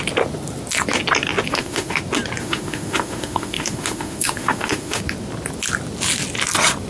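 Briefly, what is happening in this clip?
Biting into and chewing a flaky, cream-filled strawberry pastry, with crisp crust crackling and crunching.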